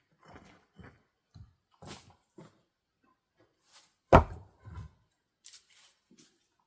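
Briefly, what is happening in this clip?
Flat rock slabs being lifted, scraped and set down on one another to build a small fire ring: a series of scrapes and dull stone-on-stone knocks.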